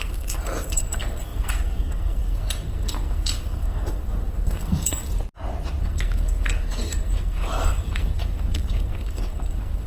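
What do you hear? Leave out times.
Close-up eating sounds: a man chewing and smacking on rawas fish masala and rice, with wet squelches of fingers mixing rice and gravy on a steel plate. A few sharp clicks stand out.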